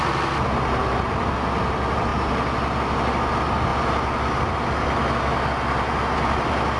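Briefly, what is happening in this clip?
Ford 8730 tractor's six-cylinder turbo diesel engine running steadily.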